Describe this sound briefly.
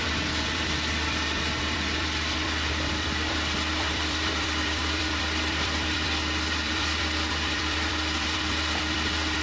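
Steady low rumble with a broad hiss and a faint constant hum, like an engine running without change.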